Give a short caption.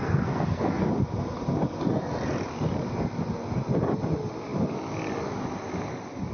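Wind buffeting the microphone in irregular low gusts during a road ride, with a steady rush of motion noise.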